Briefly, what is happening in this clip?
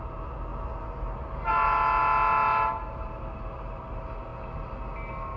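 Sound-equipped HO scale model diesel locomotives running, their onboard speaker giving a steady diesel engine drone.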